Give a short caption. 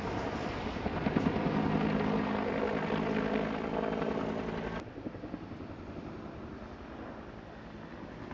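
Firefighting helicopter flying overhead.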